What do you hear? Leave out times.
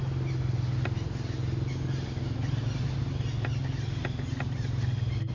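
Outdoor ambience.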